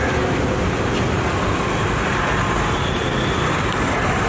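Steady urban street traffic noise, an even rumble and hiss, with a single short click about four seconds in.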